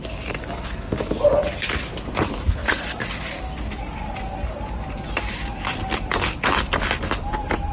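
Sheets of paper being handled and folded in half by hand: paper rustling and crinkling, with scattered sharp ticks and taps.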